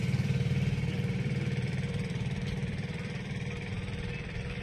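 An engine running steadily with a low hum that slowly fades.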